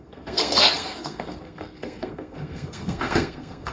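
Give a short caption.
A few short bursts of soft scuffling and thumps, with a quiet room between them.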